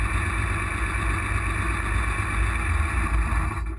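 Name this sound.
tractor engine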